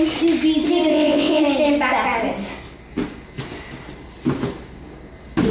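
A girl's voice held on a fairly level pitch for about two seconds, then several sharp slaps, the loudest near the end: hands and feet coming down on a vinyl-covered folding gymnastics mat.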